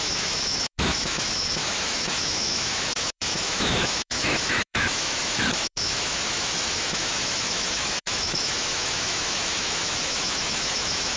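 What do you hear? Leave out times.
Loud, steady static-like hiss from a toy quadcopter's onboard camera audio while it flies: the motors and propeller wash come through the tiny microphone as a wall of noise. It is broken by over a dozen short, sudden dropouts to silence.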